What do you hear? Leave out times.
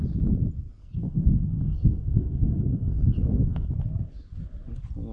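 Low, gusty rumble of wind on the microphone, with indistinct murmured voices and a few small clicks.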